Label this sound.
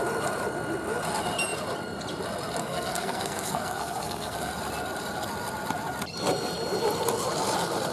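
RC truck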